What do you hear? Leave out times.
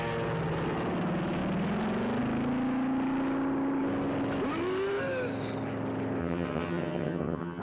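Propeller airplane engines droning during stunt flying.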